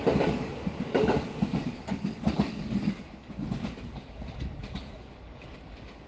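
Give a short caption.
JR East E231 series electric commuter train pulling away and accelerating past, its VVVF inverter and traction motors giving a rising whine. The wheels clack rhythmically over the rail joints.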